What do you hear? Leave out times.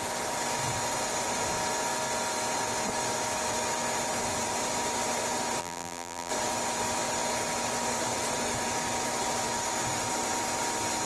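Bee vacuum running steadily, its motor giving a constant whine with several fixed tones over a hiss as the hose sucks the surface bees off the comb.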